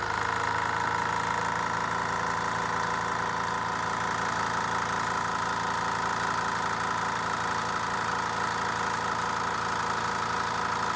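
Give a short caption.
Mamod SE3 twin-cylinder toy steam engine running steadily under steam, a rapid even chuffing and knocking that sounds like a diesel motor at idle, with a steady high tone over it.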